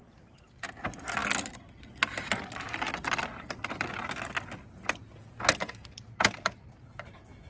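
Aluminium extension ladder dragged across a slate roof, scraping and clattering in uneven bursts, with several sharp knocks near the end.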